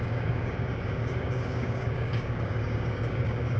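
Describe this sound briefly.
Tractor-mounted Standard combine harvester running steadily while harvesting paddy: an even engine and machinery drone, with a few faint clicks.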